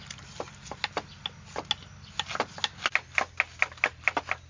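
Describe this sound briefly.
Knives chopping banana flower on wooden chopping boards.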